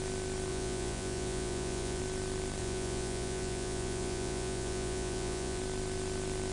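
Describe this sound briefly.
Steady hiss under a constant electrical hum, with no other sound.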